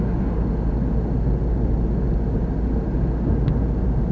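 Steady low rumble of road traffic noise, with a faint tick about three and a half seconds in.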